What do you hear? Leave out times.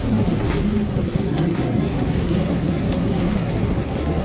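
Overland truck driving along a road, heard from inside: a steady engine hum and road rumble.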